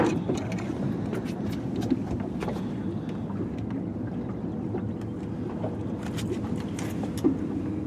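Steady low hum on a small fishing boat, with a few faint clicks and light knocks and a short loud noise right at the start.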